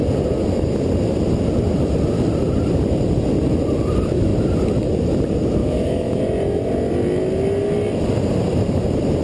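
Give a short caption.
2012 Ford Mustang GT's 5.0-litre V8, fitted with a Borla ATAK exhaust, driven hard through an autocross course, heard under a heavy wind rumble on the hood-mounted microphone.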